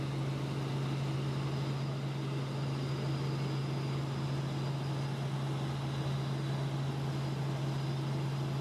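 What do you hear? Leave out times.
Helicopter in cruising flight heard from inside the cabin: a steady, deep hum from the rotor and engine over a constant rush of noise.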